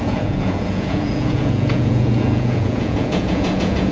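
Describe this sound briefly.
Electric areca nut (supari) cutting machine running steadily: a constant motor hum with a light, irregular clatter over it.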